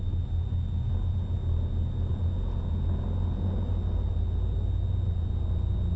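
Light single-engine plane's piston engine and propeller at full takeoff power during a touch-and-go, a steady drone from inside the cockpit with a thin high whine held at one pitch.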